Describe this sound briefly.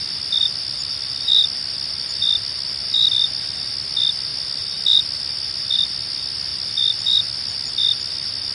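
Crickets at night: a steady high-pitched insect trill.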